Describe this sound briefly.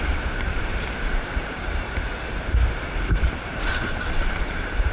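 Wind rumbling on the microphone while a long-handled sand scoop digs in wet beach sand.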